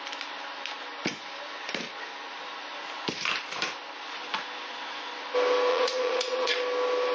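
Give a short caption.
Steel parts being handled and clamped, with sharp clicks and clinks.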